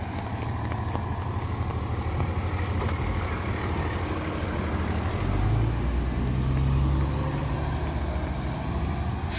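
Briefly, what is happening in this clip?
Fire engine's diesel engine running steadily.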